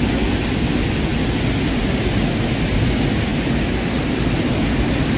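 Manavgat waterfall's steady, deep rushing noise of falling water.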